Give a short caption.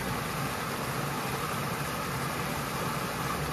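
Small waterfall pouring over a stone ledge into a shallow creek pool: steady rushing, splashing water with a low rumble underneath.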